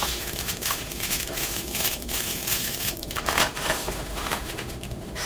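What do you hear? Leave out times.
Small plastic bags of diamond-painting drills crinkling and rustling as they are handled and sorted, with a sharp click as it begins.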